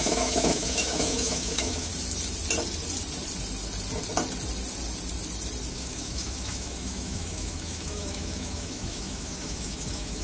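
Sliced onion and chilies sizzling in hot oil in a metal pot, a steady hiss that eases slightly. A spoon stirs and scrapes against the pot at the start, and there are a couple of single light metal knocks later.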